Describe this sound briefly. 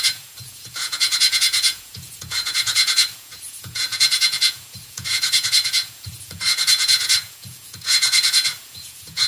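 Hand valve lapping on a Suzuki RMZ450 cylinder head.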